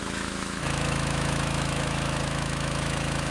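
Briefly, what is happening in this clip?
Small engine of a portable water pump running steadily.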